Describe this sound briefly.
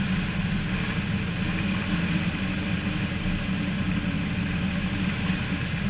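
Ikarus C42B ultralight's engine and propeller droning steadily, heard from inside the cockpit with wind rush, through final approach and landing.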